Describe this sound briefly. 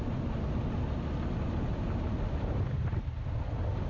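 Massey Ferguson 86 combine harvester running steadily and loudly from the driver's seat, its unloading auger working as grain pours into a trailer.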